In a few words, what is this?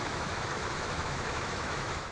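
stream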